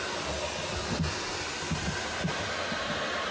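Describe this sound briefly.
Vacuum cleaner running with a steady whoosh of suction through its hose and brush nozzle.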